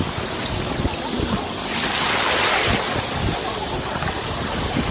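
Ocean surf washing with wind buffeting the microphone; a wave swells in a hiss about two seconds in.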